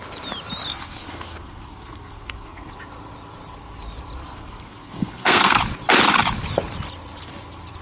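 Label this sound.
shotgun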